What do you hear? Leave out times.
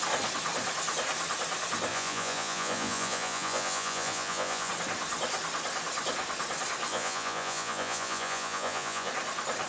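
Steam locomotive letting off a steady hiss of escaping steam as it moves a short goods train slowly along.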